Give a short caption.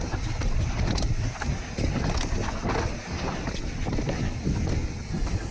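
Mountain bike descending a dirt and rock singletrack: steady tyre rumble with frequent rattles and knocks from the bike over the rough ground, and wind on the microphone.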